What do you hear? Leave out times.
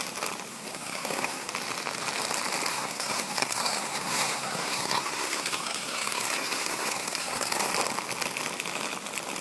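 Fingers rubbing and scratching over a sheet of crumpled tissue paper, making a quiet, continuous crinkling and rustling.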